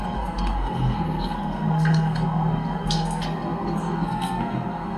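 A person drinking juice from a glass jar, picked up close by a lapel mic: scattered small wet mouth clicks and swallows.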